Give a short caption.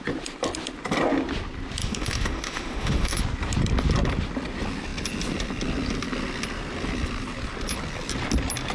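Mountain bike riding a rough trail: the chain and frame rattle and clatter over rocks and bumps.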